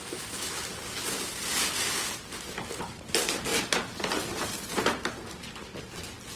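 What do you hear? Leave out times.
Gift packaging crinkling and rustling in uneven bursts as it is handled and opened, with a few sharp clicks and knocks.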